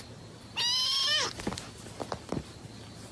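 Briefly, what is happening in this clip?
Kitten mewing.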